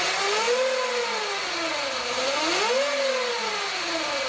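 Sur Ron Light Bee MX electric motor and freshly fitted 420 X-ring primary drive chain spinning the raised rear wheel. It makes a loud whine that rises and falls twice as the throttle is worked, easing off near the end.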